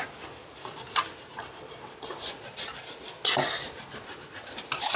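Eraser rubbing on sketchbook paper in short, faint strokes, with a louder stroke about three and a half seconds in and a few more near the end.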